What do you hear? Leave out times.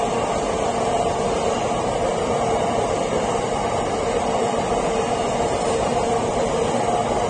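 Empty flat wagons of a freight train rolling past at close range: a steady, loud rolling rush of wheels on rails with a faint steady hum.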